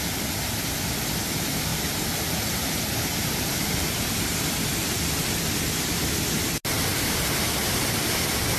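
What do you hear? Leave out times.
Steady, loud rush of a tall waterfall in heavy flow plunging into its pool at close range, a dense even wash of falling water.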